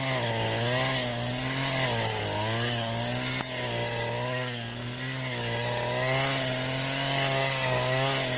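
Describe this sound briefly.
Petrol brush cutter running under load as it cuts tall grass.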